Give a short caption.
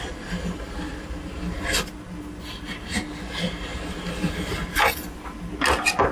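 Metal spatula scraping rolled ice cream off a frozen steel ice-cream pan, a rasping scrape as each thin sheet curls into a roll, with sharp clicks of the blade on the pan.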